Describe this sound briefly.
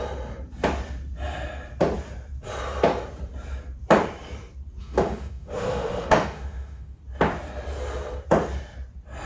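A person breathing hard from exertion.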